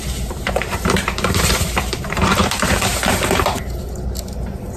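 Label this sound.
spoon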